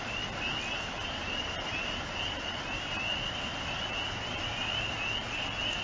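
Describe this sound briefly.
Chorus of spring peepers, many short rising peeps overlapping without a break.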